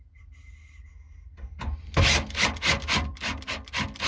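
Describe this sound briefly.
Screwdriver driving and tightening screws into the water heater's gas valve bracket: a few faint scrapes.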